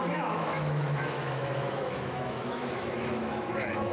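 Race car engines running on the oval, a steady drone that drops in pitch about a second in as a car goes past.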